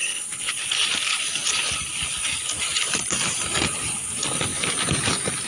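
Leaves and twigs of a shrub rustling and crackling as branches are pushed aside by hand, with irregular sharp clicks of snapping or brushing stems.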